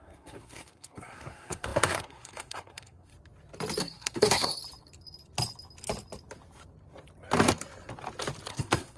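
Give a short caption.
Hard plastic tip-up case being handled.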